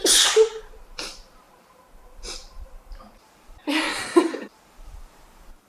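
A young woman sneezing twice into her cupped hands, once right at the start and again about four seconds in, with two quick breaths in between.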